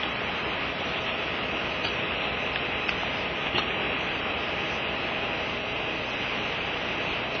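Steady hiss of background recording noise, with a few faint ticks about one and a half to three and a half seconds in.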